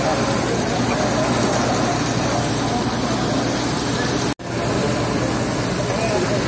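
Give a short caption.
A goods lorry burning fiercely, a steady low rumble of the fire.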